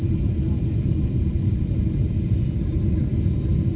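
Steady low rumble of an airliner cabin on approach to landing: engine and airflow noise heard from a window seat, with a faint steady hum over it.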